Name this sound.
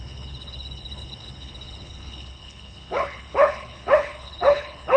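dog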